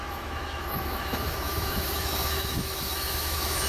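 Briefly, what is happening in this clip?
Freight train approaching and passing at speed.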